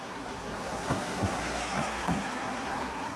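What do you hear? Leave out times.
Road traffic going by.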